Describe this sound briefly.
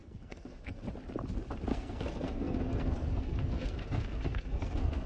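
Mountain bike riding fast down a rough dirt trail: tyres rolling over rock and dirt, with many sharp clicks and rattles from the bike jolting over bumps, under a heavy low rumble.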